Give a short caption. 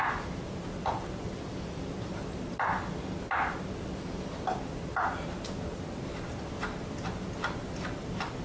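Kitchen knife roughly chopping olives on a cutting board.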